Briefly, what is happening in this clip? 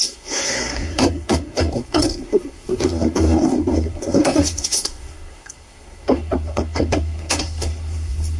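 Irregular clicks, taps and light scraping of a screwdriver, loose screws and hands working on the metal bezel frame of an LCD TV panel as it is taken apart.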